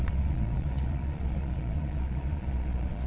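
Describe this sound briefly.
Steady low rumble inside a car, its engine idling, with a few faint mouth clicks of someone chewing a wrap.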